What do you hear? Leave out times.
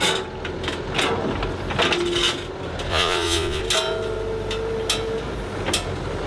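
Komatsu HB215LC hybrid excavator running with a steady low engine note and a whining tone that shifts in pitch as the boom and grapple move, broken by frequent sharp knocks and scrapes of steel grapple against rock.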